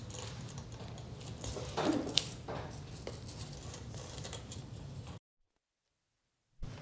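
Close handling noise of a bicycle shift cable and its housing being worked by hand: light scraping and a few small clicks as a ferrule is fitted and the inner cable is threaded. Near the end the sound drops out to near silence for over a second.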